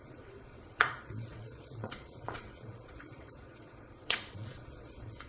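Sharp clicks and light knocks from dough being rolled out with a wooden rolling pin on a marble rolling board and handled. The loudest clicks come about a second in and again a little past four seconds. A faint low hum runs underneath.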